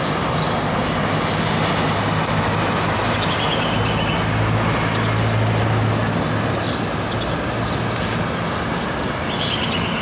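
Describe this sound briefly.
Town ambience: a steady low hum and background noise of a town.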